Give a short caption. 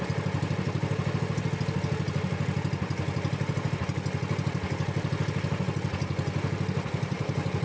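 Small outrigger fishing boat's engine running steadily, a fast, even low drone that does not change in speed.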